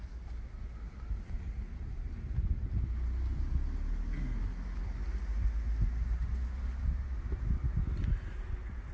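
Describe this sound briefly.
Wind buffeting a phone's microphone, a steady low rumble, with faint voices beneath it.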